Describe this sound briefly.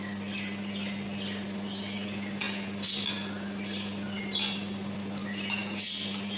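Close-up eating sounds: a spoon and fork clinking and scraping on ceramic bowls, with irregular mouth noises of chewing and slurping saucy ground pork. A steady low hum runs underneath.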